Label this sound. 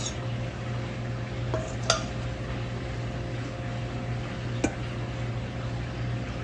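utensil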